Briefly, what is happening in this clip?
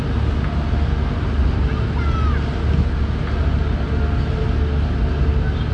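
Steady low engine rumble of a ship manoeuvring in the harbour.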